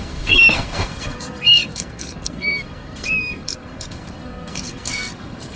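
Buzzards flapping their wings as they scuffle over carrion: two loud flaps in the first two seconds. Short, high bird chirps repeat about once a second.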